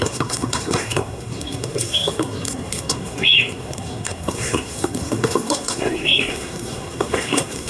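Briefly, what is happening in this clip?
Fingers mixing rice and fish curry on a steel plate: a run of small, quiet clicks and scrapes.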